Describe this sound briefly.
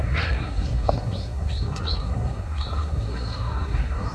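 Birds calling.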